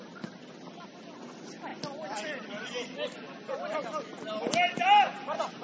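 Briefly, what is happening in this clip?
Players calling and shouting to one another in short, scattered bursts during a football game, heard from a distance over the open pitch.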